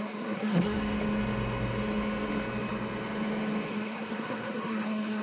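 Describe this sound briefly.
Electric hand mixer running steadily, its beaters mixing cake batter in a bowl.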